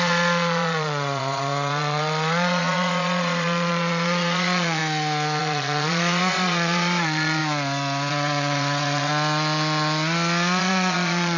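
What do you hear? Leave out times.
Small New West 628 two-stroke chainsaw with a 26-inch bar cutting wood, its engine pitch wavering up and down as the load on the chain changes.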